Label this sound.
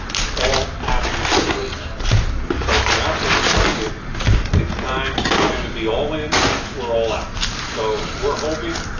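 card pack wrapper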